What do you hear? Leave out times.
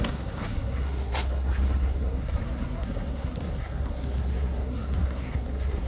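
Shallow creek running and trickling steadily over stones.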